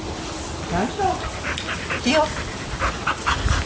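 A dog whining faintly: two short rising whines about one second and two seconds in, over soft panting.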